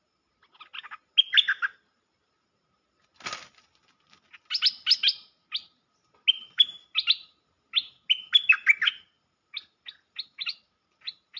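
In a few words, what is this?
bulbul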